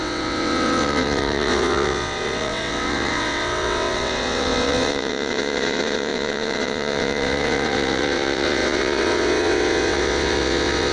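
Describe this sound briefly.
Nitro-powered RC helicopter (JR Vibe 55 with an O.S. glow engine) in flight: the high-revving engine and rotor make a steady whine.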